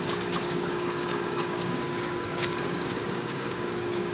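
Doberman puppies' paws and claws pattering and clicking in scattered quick taps as they scamper about at play, two taps standing out louder. A steady low hum runs underneath.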